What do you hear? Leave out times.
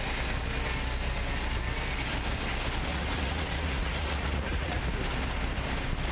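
Fire apparatus diesel engines running steadily at the fireground under a continuous rush of noise.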